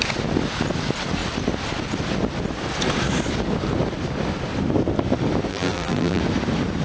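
Wind buffeting the camera's microphone in gusts, over a low rush of small waves breaking on a sandy lake shore.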